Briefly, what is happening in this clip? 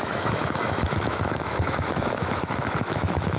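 Cloudburst rain pelting standing floodwater on a street: a dense, loud patter of drops, with water running down into a street drain.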